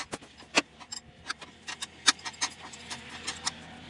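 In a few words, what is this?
welder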